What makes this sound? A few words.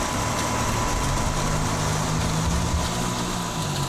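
vehicle engine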